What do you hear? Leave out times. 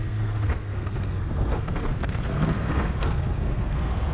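Engine of a racing vehicle running hard at speed, heard onboard with heavy wind buffeting the microphone.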